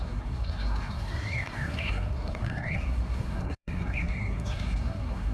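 Birds calling: short chirps and a few quick whistled notes that glide up and down, over a low steady rumble of outdoor background noise. The sound cuts out for an instant just after four seconds.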